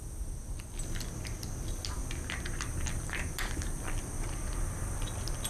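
A cat crunching dry kibble: irregular crisp crunches and clicks as it bites and chews.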